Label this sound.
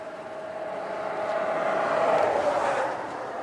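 vehicle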